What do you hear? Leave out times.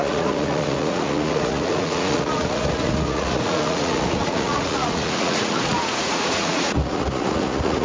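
Open tour boat running fast on a river: the rush of water from its wake and wind buffeting the microphone.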